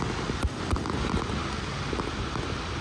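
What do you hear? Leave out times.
Fireworks display.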